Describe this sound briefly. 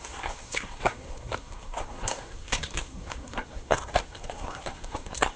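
Close-miked eating by hand: wet chewing, lip-smacking and biting on mutton curry and rice, with fingers working through the rice. It comes as a dense run of irregular smacks and clicks.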